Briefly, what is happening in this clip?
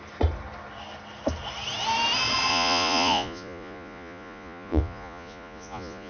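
An electric drill spins a sandpaper-wrapped bar against an engine block's crankshaft thrust surface, truing it with oil as coolant. It runs in three short bursts, the later two rising in pitch as the drill spins up. Sharp clicks sound between the bursts.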